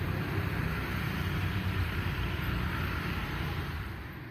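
Street traffic: motor scooters and cars passing close by, a steady rumble of engines and tyres that fades about four seconds in.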